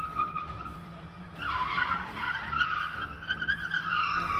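Chevrolet Gentra's tyres squealing in a long smoky skid, with the car's engine rumbling underneath. The squeal grows louder and wavers about one and a half seconds in.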